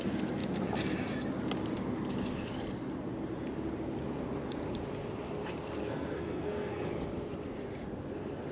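Steady wind buffeting the microphone, a dense low rumble, with a faint hum underneath and a couple of small clicks about four seconds in.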